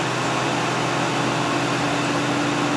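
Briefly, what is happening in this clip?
A diesel train heard from inside the car as it runs along the line: a steady rumble and hiss of wheels and running gear.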